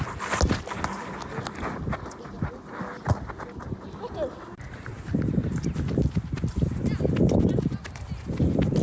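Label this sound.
soccer ball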